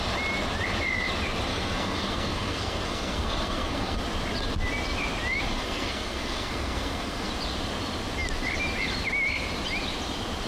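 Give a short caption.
Small songbirds chirping in short bursts of phrases over a steady low background rumble.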